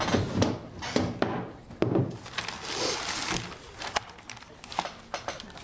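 Paper rustling and crinkling as an envelope or sheet of paper is handled at a desk, with scattered knocks and clicks. A longer rustle comes about three seconds in.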